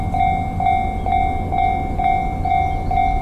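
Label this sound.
crossing bell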